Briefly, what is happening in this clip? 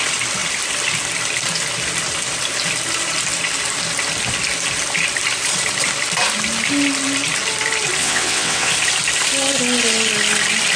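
Chicken fillets sizzling in hot oil in a frying pan.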